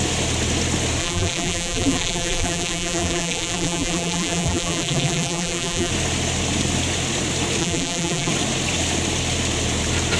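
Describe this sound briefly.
Steady rush of flowing water, with a low hum that comes and goes several times.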